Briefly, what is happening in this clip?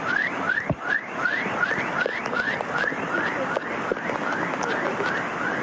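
Floodwater rushing steadily.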